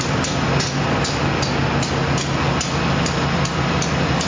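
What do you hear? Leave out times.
Amtrak GE Genesis P42DC diesel locomotive No. 113 idling at a standstill.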